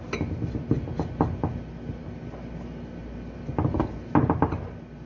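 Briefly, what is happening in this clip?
Light knocks and clinks of vegetable pieces being pushed and wedged into a full ceramic baking dish, scattered through.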